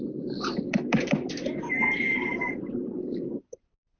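Several sharp clicks and taps about a second in, over a low rustle, with a brief thin squeak about two seconds in; the sound stops abruptly near the end.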